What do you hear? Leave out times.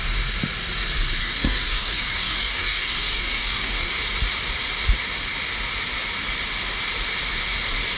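Roaring waterfall close by: a steady rush of falling water. A few short knocks and clicks stand out.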